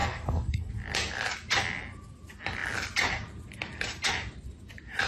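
A cat biting and gnawing at the toe of a foam rubber slide sandal, a series of short, sharp bites about one or two a second.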